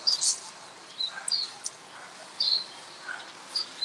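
Birds chirping: short high chirps repeating at irregular intervals over a faint steady hiss.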